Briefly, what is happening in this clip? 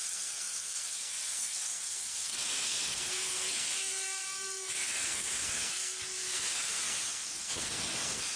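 Class B1A No. 251 steam locomotive passing slowly, steam hissing loudly from its cylinder drain cocks.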